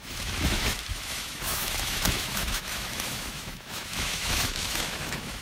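Plastic sheeting and bubble wrap crinkling and rustling with body movement, a dense steady crackle that swells and eases.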